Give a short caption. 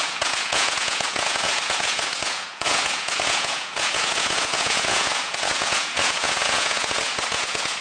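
Fireworks going off in a dense rapid-fire run of bangs and crackle, an almost unbroken string of sharp reports with a few brief let-ups.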